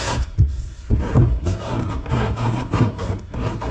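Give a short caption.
Sandpaper on a hand sanding block rubbing over a wooden door panel, in quick back-and-forth strokes with brief pauses.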